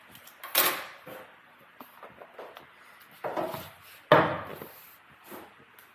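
Knocks and clatters of tools and sheet metal being handled on a workbench during layout work. There are three louder knocks, about a half, three and four seconds in, the last the loudest, with a few light clicks between them.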